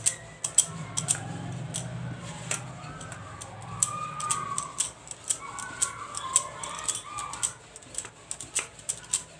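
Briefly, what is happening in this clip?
Pastry dough being rolled out with a rolling pin on a floured worktop: a run of quick, irregular light clicks and clacks.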